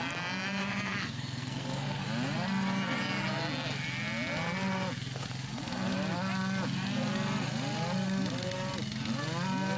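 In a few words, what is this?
cattle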